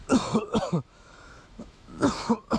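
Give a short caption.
A person coughing in short harsh bursts.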